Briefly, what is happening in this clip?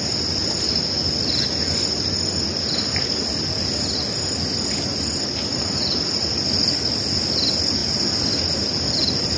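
Steady, high-pitched insect chorus from the field.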